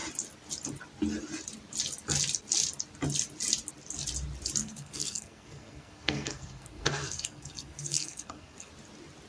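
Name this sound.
hand mixing food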